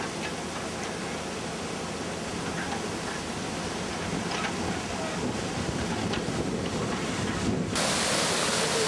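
Muddy floodwater rushing down a rain-swollen channel as a steady rush of water. About seven and a half seconds in it cuts to a louder, brighter rush.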